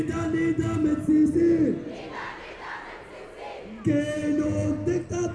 berlin: kottbusser damm - pro Mursi demonstration
demonstration pro Mursi and the muslim brotherhood, Berlin Kottbusser Damm, Saturday evening.
(Sony PCM D50, DPA4060)